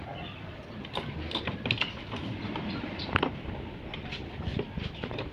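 Irregular light clicks and taps of plastic parts as a washing machine's control panel and its circuit board are fitted back together by hand, with a few sharper knocks.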